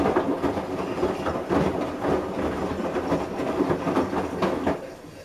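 Samsung Eco Bubble front-loading washing machine on its fast cycle, the drum turning and tumbling the laundry in a rhythmic churning, then stopping about four and a half seconds in.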